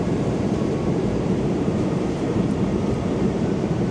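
Steady cabin noise of a Boeing 777-300ER airliner in cruise: an even, unbroken low rumble with a rushing hiss above it.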